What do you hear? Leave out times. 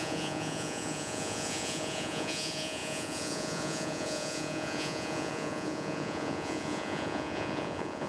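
Autorack freight cars rolling past at speed: a loud, steady rumble of steel wheels on rail, with a steady squealing tone from the wheels and scattered clacks.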